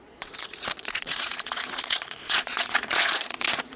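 Foil wrapper of a chrome baseball card pack being torn open and crinkled by hand: a loud crackling rustle that starts about half a second in and stops just before the end.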